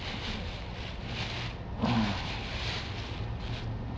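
A plastic bag rustling and crinkling in a few short bouts as it is worked open by hand, over a steady low hum.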